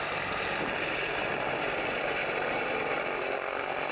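AH-64 Apache attack helicopter flying low past, its rotor and turbine engines making a loud, steady noise that swells about half a second in.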